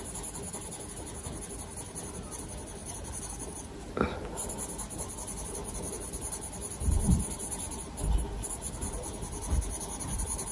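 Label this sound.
coloured pencil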